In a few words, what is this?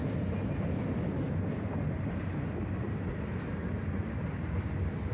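freight train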